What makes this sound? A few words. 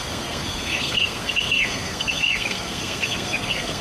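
junglefowl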